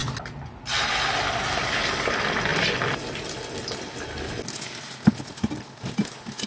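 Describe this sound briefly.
Beaten eggs frying in a nonstick pan, sizzling.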